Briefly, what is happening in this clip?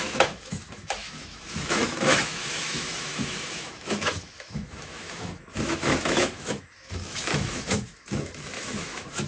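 Handling noise from a large cardboard statue box being turned and opened: irregular scraping and rustling with scattered knocks.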